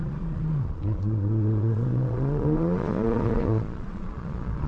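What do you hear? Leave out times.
Tuned Mk7 VW Golf GTI's turbocharged 2.0-litre four-cylinder, heard from inside the cabin under hard acceleration. It revs up again and again, its pitch dropping sharply at each upshift.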